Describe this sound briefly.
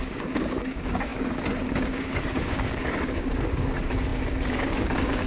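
Mountain bike descending a dirt trail: tyres rumbling over dirt and rock, wind on the microphone, and the bike rattling over bumps, over a steady buzz.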